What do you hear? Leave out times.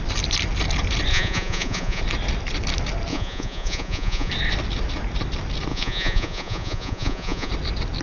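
A guinea pig chewing chunks of raw pear: rapid crisp crunching and munching clicks that come in thick runs with short lulls between them.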